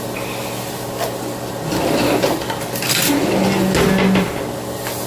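Kitchen handling sounds at the counter: rustling and a few light clicks, with one sharp knock about four seconds in, over a steady low hum.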